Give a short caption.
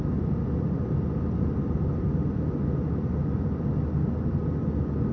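Airbus A320 cabin noise in the climb after takeoff: the steady low rumble of the jet engines and the air rushing past the fuselage, with a faint steady whine above it.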